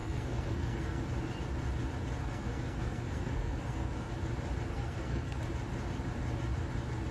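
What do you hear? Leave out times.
Steady low rumble of background noise, with no speech.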